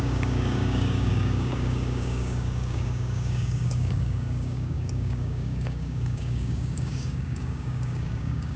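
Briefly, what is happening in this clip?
An engine idling steadily, its low hum slowly growing fainter.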